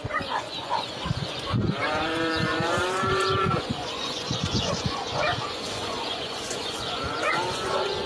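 A farm animal's long drawn-out call about one and a half seconds in, wavering at first and then held steady, and a second, shorter call near the end, over scattered knocks and clicks.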